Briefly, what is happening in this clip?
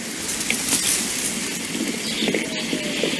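Steady hiss with scattered faint crackles, the surface noise of a worn old film soundtrack.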